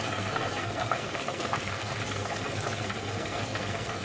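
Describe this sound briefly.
Chicken pieces deep-frying in hot oil in a stainless steel pot: a steady bubbling sizzle with fine crackles over a low hum.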